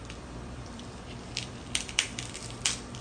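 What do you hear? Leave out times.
Crab leg shells cracking and snapping in the hands as the meat is picked out.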